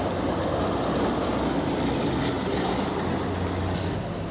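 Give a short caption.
Concrete mixer truck running.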